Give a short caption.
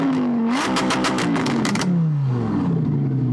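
Audi R8 V10 Plus's 5.2-litre V10 with a loud Capristo exhaust, revved over and over while standing still.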